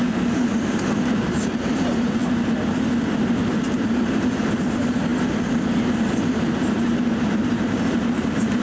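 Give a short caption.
Steady cabin noise inside an Airbus A380-842 on approach: a constant low hum from its four Rolls-Royce Trent 970 engines, with the rush of air over the airframe.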